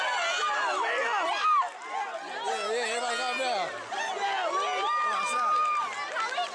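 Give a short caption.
Excited crowd of many voices screaming, shouting and cheering at once at close range, celebrating a win.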